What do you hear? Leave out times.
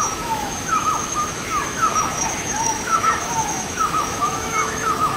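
Red birds-of-paradise calling at their display tree.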